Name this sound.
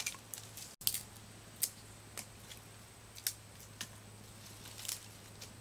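twigs snapping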